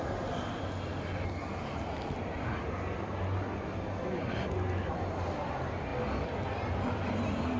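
Shopping mall crowd ambience: a steady background of indistinct voices.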